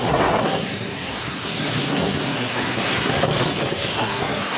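Small boat underway: wind buffeting the microphone over rushing water, with a low, steady engine hum beneath.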